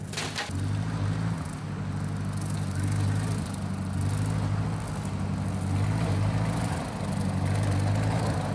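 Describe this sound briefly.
Ford 641 Workmaster tractor's four-cylinder gasoline engine running under load with its brush hog mower engaged.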